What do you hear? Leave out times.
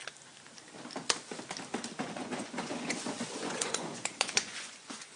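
Cats crunching dry kibble.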